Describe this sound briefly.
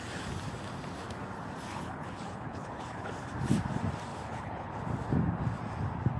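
Wind buffeting the microphone in irregular low gusts over a steady outdoor background hiss.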